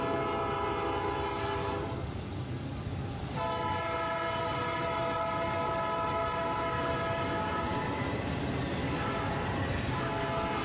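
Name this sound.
train horn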